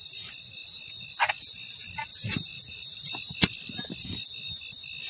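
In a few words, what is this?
cricket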